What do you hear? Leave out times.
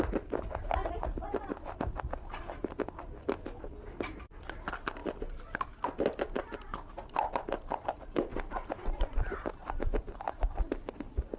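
Close-miked crunching and chewing of a slate clay bar: dense crackling crunches that go on without a break.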